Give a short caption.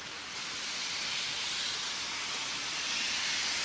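Steady rain falling on a street, a dense even hiss with scattered drop ticks.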